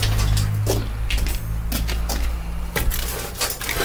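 Steel rebar bars and stirrups of a lintel reinforcement cage knocking and clinking against each other as they are handled, a few separate sharp clicks.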